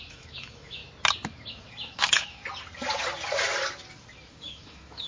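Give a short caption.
Snail shells clicking and knocking against each other and the plastic basin as they are handled.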